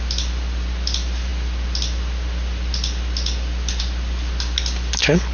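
Computer mouse clicking: about a dozen faint single clicks spaced irregularly, with a low steady hum underneath.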